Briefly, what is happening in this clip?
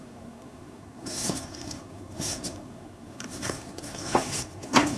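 Glossy paper inserts and a clear plastic CD case being handled: irregular rustles and swishes of paper, with a few sharp clicks among them.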